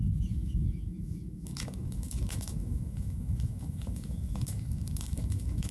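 Eucalyptus-wood fire crackling with scattered sharp pops, over a low wind rumble on the microphone. Faint bird chirps come before the crackling starts about a second in.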